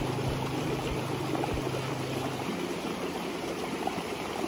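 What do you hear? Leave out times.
Water rushing steadily down a shallow, rock-lined waterpark lazy-river channel, an even continuous rush.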